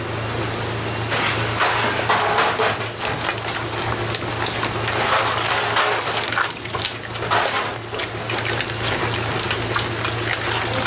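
Gloved hands tossing and squeezing noodles with spicy sauce and young radish kimchi in a stainless steel mixing bowl, making irregular wet squelching and crackling strokes over a steady low hum.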